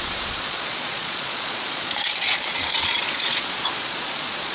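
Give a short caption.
Wood fire crackling in a fire pit, with scattered sharp pops and snaps over a steady low hiss.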